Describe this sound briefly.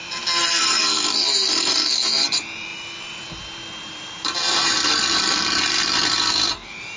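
Dremel rotary tool with a small abrasive cut-off disc cutting rusty steel exhaust pipe and its clamp. A high motor whine spins up and is broken by stretches of loud grinding as the disc bites into the metal.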